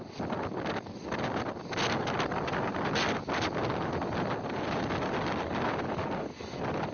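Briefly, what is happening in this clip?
Wind rushing loudly over a phone microphone held at an open window of a moving train, with the train's running noise beneath.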